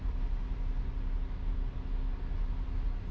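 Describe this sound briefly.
Double-decker diesel bus driving, heard from inside on the upper deck: a steady low rumble of engine and road with a constant drone.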